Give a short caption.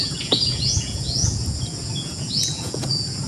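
A steady high insect drone with many short, rising bird chirps throughout. Over it come close chewing and lip-smacking clicks as fish is eaten by hand.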